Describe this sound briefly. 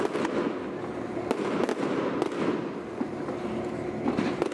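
Fireworks display.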